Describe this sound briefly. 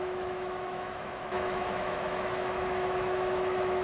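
Heavy truck driving at steady speed: even road and running noise with a steady hum, changing abruptly several times.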